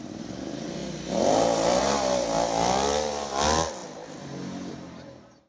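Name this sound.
motorcycle exhaust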